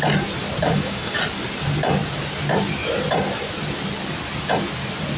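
Steering tie rod end on a Renault Duster's front suspension knocking as it is twisted back and forth by hand: a regular series of short clicks, a little under two a second. The knock comes from play in the tie rod end, which the owner believes should not happen on any car and suspects means the tie rod end is worn out.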